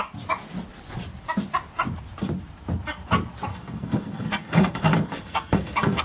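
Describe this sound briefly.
Chickens clucking over and over in quick, short calls inside a cage, with bumps and knocks as the wooden hutch is handled and loaded onto a pickup's bed.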